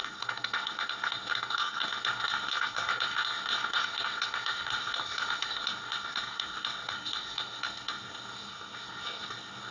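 A high-pitched percussion instrument struck in a fast, steady rhythm, about five crisp strokes a second, each with a short ringing tone. The strokes stop abruptly a little after seven and a half seconds in.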